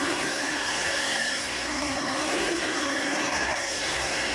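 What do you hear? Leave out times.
Nitro RC helicopter's two-stroke glow engine and spinning rotor blades in flight, the engine pitch rising and falling over and over as the model is thrown through aerobatic manoeuvres.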